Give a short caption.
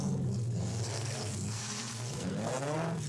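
Several race car engines running hard in a Bump N Run race, their pitches rising and falling as the drivers accelerate and back off.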